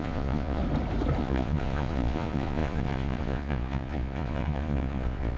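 Wind buffeting the microphone: a steady, loud rush with a low rumble and small scattered knocks, starting suddenly on a cut.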